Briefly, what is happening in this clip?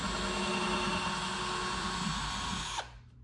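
Power drill running steadily, boring holes through drawer fronts for handles.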